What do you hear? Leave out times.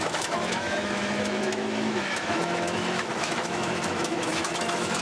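Rally car engine at full effort, heard from inside the cabin, its note rising and dropping through gear changes, with loose gravel spraying and rattling against the underbody.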